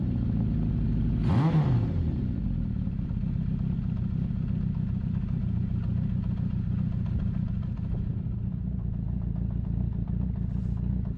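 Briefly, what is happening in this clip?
Motorcycle engine.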